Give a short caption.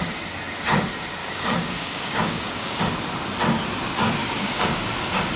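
Two steam locomotives, Lambton Colliery No. 29 leading Caledonian Railway No. 419, pulling away with a train.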